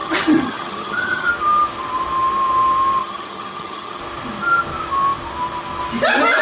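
Someone whistling a few thin notes, some of them sliding in pitch. Near the end a louder burst of laughter breaks in.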